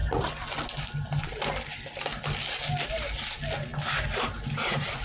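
Clear plastic wrapping crinkling and tearing as it is pulled off a sealed trading-card box, with small clicks and taps from handling the box.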